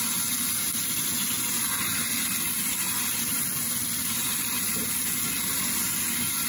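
Cold water running steadily from a kitchen tap, splashing over hard-boiled eggs held in a hand and into a stainless steel sink.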